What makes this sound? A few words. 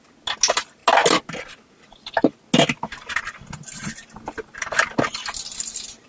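kitchen items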